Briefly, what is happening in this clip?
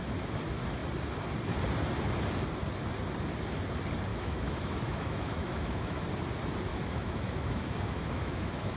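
Fast, high river water pouring over a rock ledge and churning into white rapids: a steady, loud rushing noise that swells briefly a few times.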